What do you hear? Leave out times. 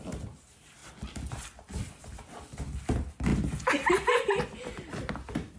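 A lamb and a puppy scampering around on a hardwood floor and rug: quick, irregular patter and knocks of hooves and paws.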